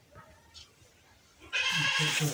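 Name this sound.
voice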